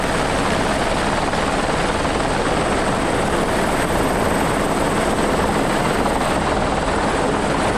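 Helicopter running steadily, heard from beneath while hanging on its hook line: a dense, unbroken rotor and engine noise with a thin high whine above it.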